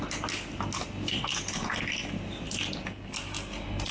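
Brown paper tulip muffin liner crinkling and crackling in irregular faint bursts as it is peeled open by hand around a freshly baked, still-hot muffin.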